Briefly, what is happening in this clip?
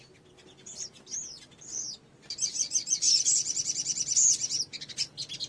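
Male olive-backed sunbird singing long runs of rapid, high-pitched chirping trills, in several bursts with short pauses between them.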